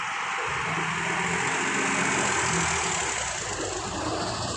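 Diesel engine of a large coach bus running as the bus rolls slowly past; its low hum comes in about half a second in, under a broad rushing noise that swells to its loudest around the middle and then eases off.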